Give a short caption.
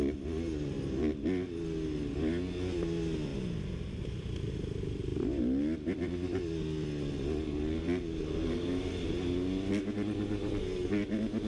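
Dirt bike engine heard close up from a camera mounted on the bike, revving up and falling back again and again as the rider accelerates and shifts while riding.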